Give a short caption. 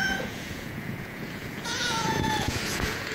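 A kitten meowing.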